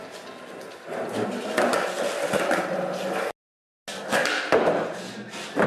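Skateboard wheels rolling and the board clacking and slapping on plywood and concrete, a run of sharp knocks over a rolling rumble. The sound cuts out completely for about half a second partway through, then more rolling and clacks follow.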